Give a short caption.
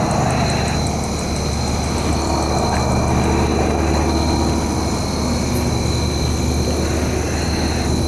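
Evening insect chorus of crickets and katydids.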